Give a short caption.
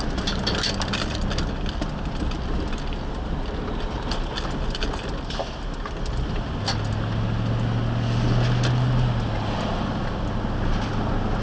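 A car driving, heard from inside the cabin: a steady low engine and road rumble.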